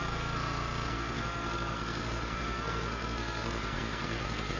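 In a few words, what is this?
engine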